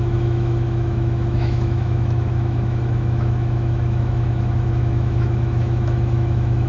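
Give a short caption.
Steady low hum with a faint held tone above it: background room noise behind the pause in speech.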